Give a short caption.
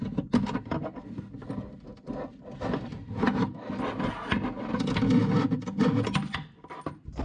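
Mono basin tap being tightened onto the worktop from below.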